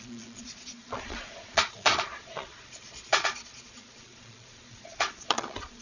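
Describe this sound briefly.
A paper blending stump rubbing graphite across drawing paper, a faint soft scratching, with a steady low hum underneath.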